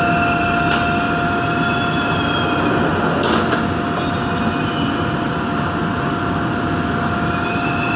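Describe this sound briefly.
Daegu Metro Line 2 train slowing into a station and stopping, heard from inside the car: a steady rumble with a held whine and a few clicks.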